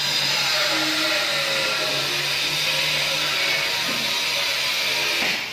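A small electric motor whirring steadily, then cutting off abruptly about five and a half seconds in.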